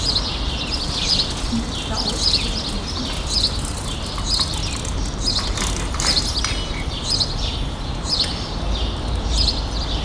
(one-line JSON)
{"title": "Berlin: Vermessungspunkt Friedelstraße / Maybachufer - Klangvermessung Kreuzkölln ::: 22.05.2011 ::: 05:17", "date": "2011-05-22 05:17:00", "latitude": "52.49", "longitude": "13.43", "altitude": "39", "timezone": "Europe/Berlin"}